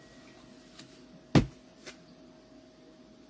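One sharp knock about a second in, the loudest thing heard, against quiet room tone with a faint steady hum.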